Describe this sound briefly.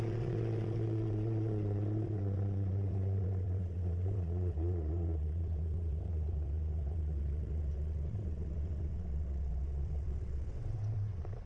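Heavy diesel truck engine running close by.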